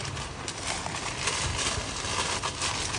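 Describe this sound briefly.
Light rustling of plastic packaging with scattered small clicks and taps, as seasoning packets and containers are handled.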